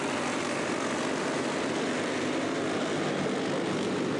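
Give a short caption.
A pack of dirt-track racing go-karts running laps, their small engines buzzing together in a steady overlapping drone, with several pitches rising and falling as the karts pass.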